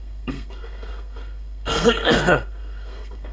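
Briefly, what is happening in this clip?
A man clearing his throat: a few short rasping sounds.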